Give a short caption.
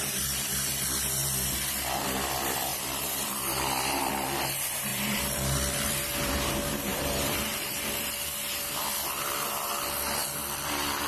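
Pressure washer running without a break: its pump motor hums steadily under the hiss of the high-pressure water jet spraying against a car's rear bodywork and chrome bumper.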